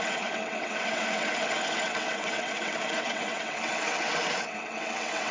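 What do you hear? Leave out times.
A few light knocks as a wooden block is clamped to a drill press table.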